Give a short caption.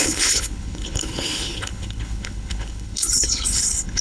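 Instant ramen noodles being slurped from a fork in several short, loud, hissing bursts, with the fork clicking and scraping on the plate between them.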